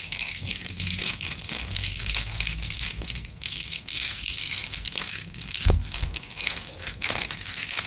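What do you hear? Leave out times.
Close-up crinkling and crackling of a small plastic snack wrapper.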